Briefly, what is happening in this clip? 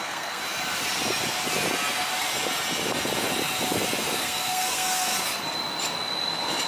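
Battery-electric Inekon Trio streetcar rounding a tight curve close by.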